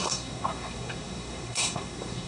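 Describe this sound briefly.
Close-miked mouth sounds of a person eating spicy black bean noodles: wet chewing and slurping with many small sharp clicks.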